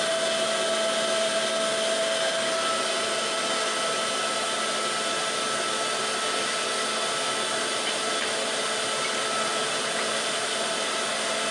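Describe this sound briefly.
1950s Vactric W404 cylinder vacuum cleaner running steadily, a motor whine with a low hum under it, as its floor nozzle is worked over carpet.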